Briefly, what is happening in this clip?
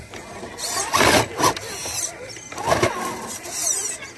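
Scale RC crawler truck's electric motor and gears whining in about four short bursts as it is driven back and forth on the course.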